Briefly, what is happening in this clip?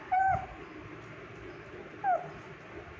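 Old pug whining for attention.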